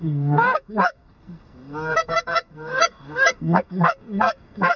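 Hand-blown goose call: one long honk about half a second in, then a quick run of about a dozen short honks and clucks, roughly two a second.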